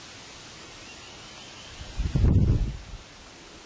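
Steady outdoor hiss, with a gust of wind buffeting the microphone about two seconds in: a low rumble lasting about a second that is much louder than the hiss.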